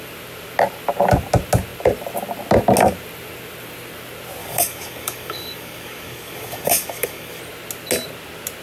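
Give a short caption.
Knocks and clicks of things being handled on a table.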